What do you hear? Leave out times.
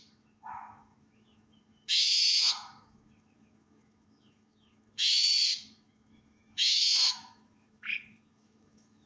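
Asian pied starling (jalak suren) singing loudly.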